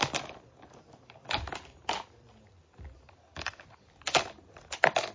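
A purple plastic container with pretend muffins in it being flipped and handled close to the microphone, giving an irregular run of crinkling rustles, knocks and clatters.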